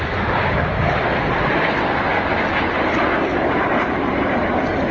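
BAE Hawk T1 jet trainers flying past low over the crowd: loud, steady jet noise.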